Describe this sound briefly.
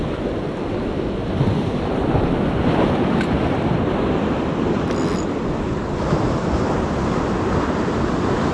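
Sea surf washing over and breaking against rocks: a steady rushing that swells louder several times, with wind buffeting the microphone.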